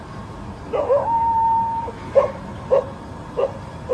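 A dog barking repeatedly in short barks, a little over half a second apart, over faint background hiss. About a second in, a steady held tone lasts about a second and is the loudest sound.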